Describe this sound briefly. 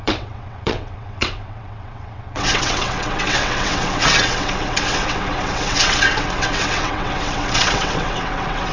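A backhoe loader's engine runs while crushed stone pours from the front bucket into a timber form.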